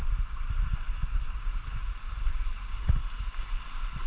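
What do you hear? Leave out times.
A mountain stream flowing steadily, with footsteps on a stony path and a low wind rumble on the microphone.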